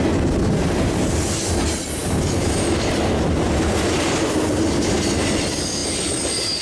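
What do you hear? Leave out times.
Double-stack intermodal freight train's well cars rolling past close by: steady wheel rumble and clatter on the rails, with faint high wheel squeals coming and going.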